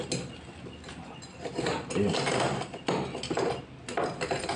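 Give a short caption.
Ice cubes poured from a plastic bag into a tall drinking glass, clinking and clattering against the glass in several irregular bursts, with the plastic bag crinkling as it is shaken out.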